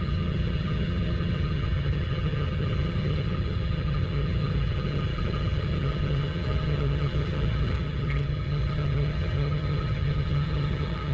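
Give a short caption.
Vespa GTS 300 ie scooter's single-cylinder four-stroke engine running at a steady cruise, with a strong low wind rumble on the action camera's microphone.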